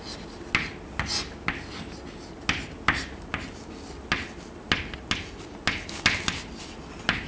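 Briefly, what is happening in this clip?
Chalk writing on a blackboard.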